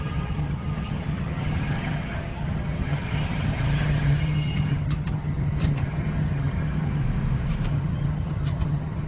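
Steady low engine-like hum of road traffic, with a few sharp clicks in the second half.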